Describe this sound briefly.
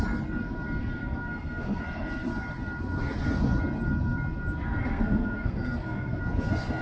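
Double-stack intermodal container well cars rolling past: a steady rumble of wheels on rail with irregular clanks and clatter, and a steady high whine over it.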